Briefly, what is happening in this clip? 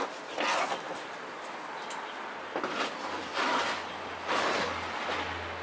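Sharp clinks and knocks of steel pliers and tin cans being handled on a table.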